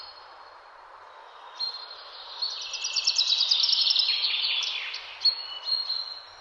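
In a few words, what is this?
songbird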